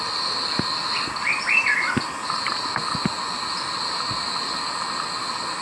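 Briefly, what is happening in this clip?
Bush ambience.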